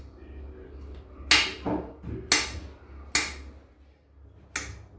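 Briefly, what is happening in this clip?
Household objects being handled.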